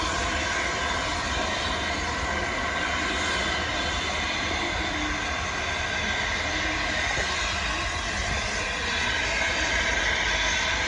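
LNER A4 Pacific steam locomotive Sir Nigel Gresley standing with steam escaping: a steady hiss with no rhythm of exhaust beats.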